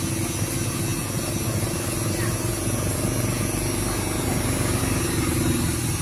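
A small engine running steadily, an even mechanical drone.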